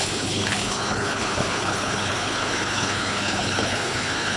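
Handheld propane torch burning with a steady hissing rush, with a couple of light knocks as the oak board is handled on the workbench.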